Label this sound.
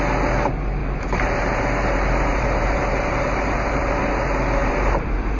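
sunroof motor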